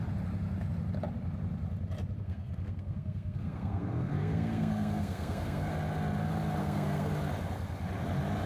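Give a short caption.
Kawasaki ATV engine revving up and down again and again as the quad churns through slush and broken ice, its wheels spinning and throwing water and mud as it bogs down.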